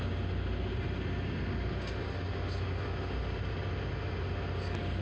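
Steady low drone of an NYC Ferry's diesel engines heard inside the passenger cabin, with a constant rushing noise, as the boat runs underway through choppy water.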